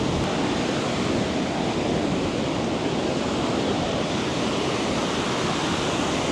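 Ocean surf breaking and washing onto a sandy beach: a steady, even wash of waves.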